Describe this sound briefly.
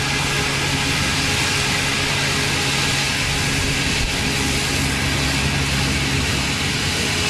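Small crawler rice combine harvester running steadily as it cuts rice, its engine and threshing machinery giving a continuous drone with a steady hum.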